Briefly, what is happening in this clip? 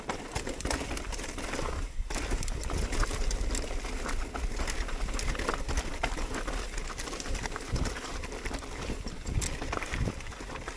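Mountain bike descending rough rocky singletrack: tyres rolling and crunching over stones with the frame and parts rattling, in a steady run of clicks and knocks, over a low rumble of wind on the microphone.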